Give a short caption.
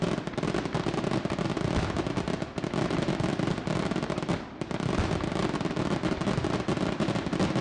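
Aerial fireworks going off in a dense, continuous barrage: shell bursts and crackle run together into an unbroken stream of reports.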